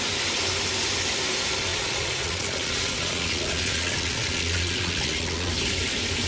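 Kitchen tap running steadily into a stainless steel sink, the stream splashing over raw chicken pieces in a plastic bag as they are rinsed.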